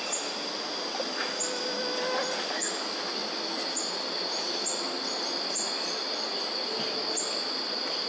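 Forest ambience: a steady high-pitched insect drone, with short high chips about once a second and a faint low whistle about one and a half to two and a half seconds in.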